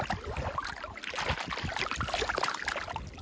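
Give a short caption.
A salmon thrashing in shallow water over river stones as it is released by hand: a run of irregular splashes and slaps.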